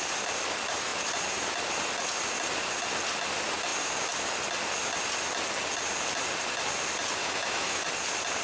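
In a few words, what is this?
ticking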